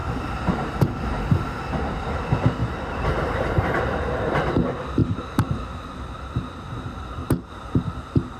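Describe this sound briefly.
Electric commuter train running at speed, heard from inside the passenger car.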